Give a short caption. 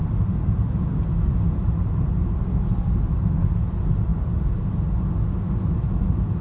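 Steady low rumble of a car cruising on a highway, heard from inside the cabin: road and tyre noise with engine hum.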